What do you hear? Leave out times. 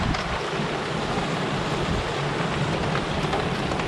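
Steady crunching hiss of many gravel-bike tyres rolling over a gravel road as a large pack of riders passes close by, with a few clicks and knocks.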